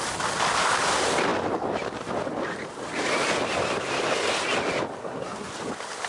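Wind rushing over the microphone of a camera carried by a moving skier, mixed with skis scraping across firm snow; the noise swells and fades twice.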